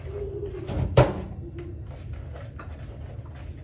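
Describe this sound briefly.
Kitchen handling at a mixing bowl.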